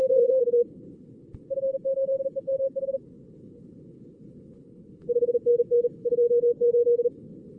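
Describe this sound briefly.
Fast Morse code (CW) contest exchanges from a simulated two-radio contest setup: keyed tones of several different pitches, mostly around 400 to 550 Hz, sometimes two sending at once, over narrow-filtered receiver hiss that fills the short pauses between transmissions.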